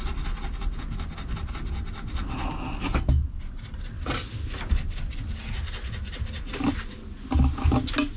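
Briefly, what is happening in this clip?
A cat moving about on wooden wall shelves: soft rubbing and scattered knocks.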